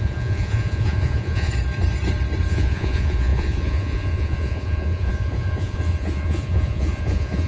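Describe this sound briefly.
Freight train of tank cars rolling past at trackside.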